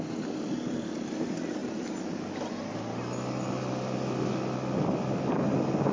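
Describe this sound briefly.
Wind rushing over the microphone on a moving motor scooter, with road and engine noise underneath.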